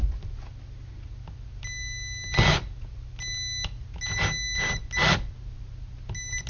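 Cordless drill-driver run in short bursts to drive a 3D-printed plastic drywall anchor into drywall. Its motor gives a steady high whine in four bursts, with sharp crunching knocks between and during them as the anchor's threads bite into the wall.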